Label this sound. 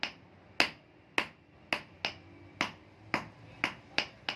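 hammer on anvil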